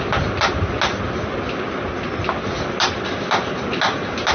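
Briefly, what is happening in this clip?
Writing being done by hand: a series of short, sharp taps and clicks of the writing tip on the surface, irregularly spaced.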